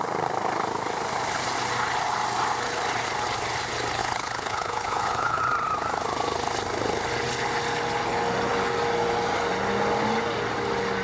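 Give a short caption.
Eurocopter EC135 T2 helicopter lifting off and climbing away: steady rotor and twin-turbine noise with a high, constant turbine whine.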